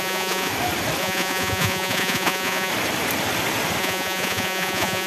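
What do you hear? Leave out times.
Heavy tropical rain falling steadily.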